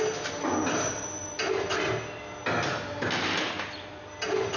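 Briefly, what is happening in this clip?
CNC wire-bending machine cycling: a motor whine as the wire is fed and bent around the bending head.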